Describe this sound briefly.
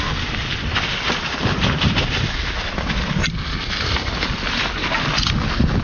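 Mountain bike descending fast on a rough trail: wind buffeting the camera microphone and tyres rolling on gravel, with sharp knocks and rattles from the bike over bumps, a few of them louder.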